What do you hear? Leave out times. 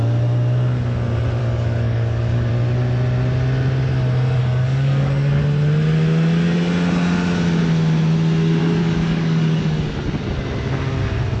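Snowmobile engine running under way.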